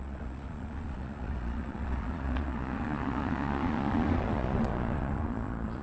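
A car passing by. Its tyre and engine noise swells up, peaks in the middle and fades away over about four seconds.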